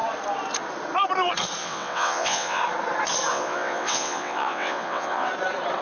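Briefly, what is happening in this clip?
Body-worn camera microphone rustling and knocking as its wearer hurries along.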